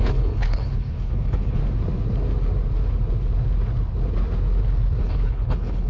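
Wind buffeting a bike-mounted GoPro Hero 6's microphone while riding a road bike, a steady low rumble with tyre noise on the tarmac and a few faint ticks from the bike.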